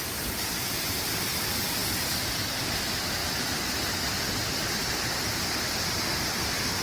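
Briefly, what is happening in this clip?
Steady rushing and splashing of a tall waterfall pouring down a cliff.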